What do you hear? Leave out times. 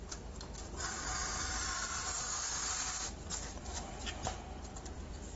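Craft knife slicing through paper-faced foam board along a steel ruler.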